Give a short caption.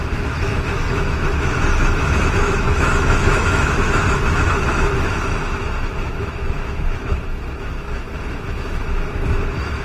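Motorcycle engine running steadily while riding, mixed with low wind rush on the helmet-mounted camera.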